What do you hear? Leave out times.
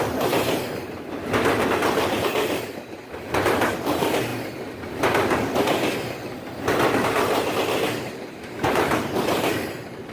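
Double-stack intermodal freight train rolling past, its wheels clattering over a railroad diamond crossing.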